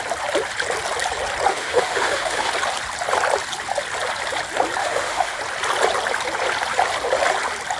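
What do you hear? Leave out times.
Shallow river flowing over a riffle: a steady rippling and gurgling of water.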